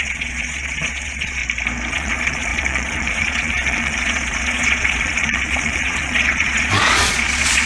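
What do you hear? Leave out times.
Breaded tomato slices deep-frying in hot oil: a steady sizzle and bubbling.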